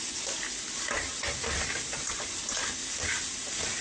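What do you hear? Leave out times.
Gloved hands mixing seasoned raw shrimp in a stainless steel bowl.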